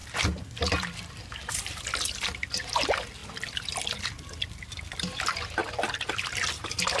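Water trickling and dripping in irregular splashes as wet sliced bamboo shoots are moved from a metal basin of water into a plastic colander.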